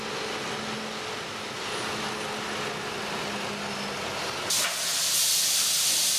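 Fendt tractor's diesel engine running low and steady as it pulls a grain trailer. About five seconds in, the engine gives way abruptly to the steady hiss of grain pouring out of the trailer.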